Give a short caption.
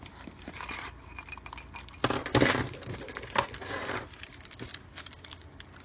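Small metal screws and hardware rattling in plastic bags as a small cardboard box is emptied onto a table, with plastic crinkling.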